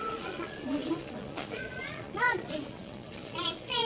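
Indistinct voices with children's voices among them, including brief high-pitched child calls about halfway through and near the end.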